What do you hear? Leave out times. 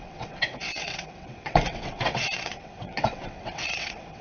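Ratchet wrench clicking in repeated strokes as its socket turns the forcing screw of a power steering pump pulley puller, drawing the pulley off the pump shaft, with small metal clinks of the tools.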